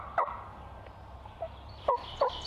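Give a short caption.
Turkey calling.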